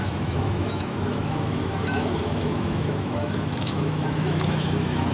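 Eating from a ceramic soup bowl with a metal spoon: a few light clicks and clinks of the spoon, the loudest about three and a half seconds in, over a steady low murmur of background voices.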